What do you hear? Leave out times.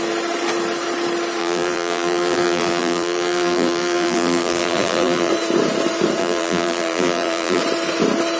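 Electric hand mixer running steadily, its beaters whipping butter and powdered sugar into buttercream in a plastic bowl.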